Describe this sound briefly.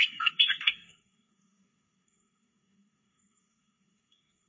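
A caged merbah lekir bulbul, kept as a decoy to lure wild bulbuls, singing short bouts of quick, bubbly chattering notes.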